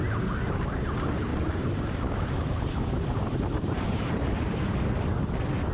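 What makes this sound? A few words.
siren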